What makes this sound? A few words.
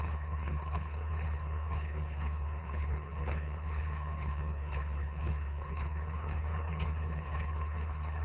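outboard motor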